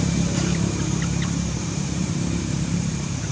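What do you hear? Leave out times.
Steady low rumble like a motor vehicle or traffic.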